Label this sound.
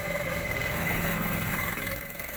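engine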